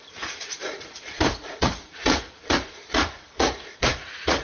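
Boxing-gloved fists pounding a heavy punch bag lying on the floor with heavy downward blows. Eight thuds at about two a second, starting about one and a half seconds in.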